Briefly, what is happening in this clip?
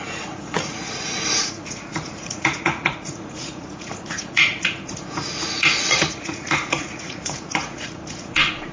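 Close-up eating sounds: chewing and smacking of mouthfuls of rice, with a wooden spoon scraping and tapping against bowls and a plate as fried egg is scraped onto the rice and mixed in. Many short clicks and scrapes come at irregular moments over a faint steady hum.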